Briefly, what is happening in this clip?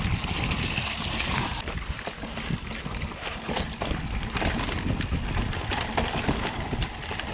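Mountain bike riding over a rough, muddy trail: tyres rolling and squelching through mud, the bike rattling and clicking over bumps, and a low rumble of wind on the camera microphone.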